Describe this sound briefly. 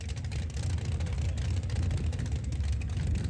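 Mustang-bodied drag car's engine running very loud at the starting line.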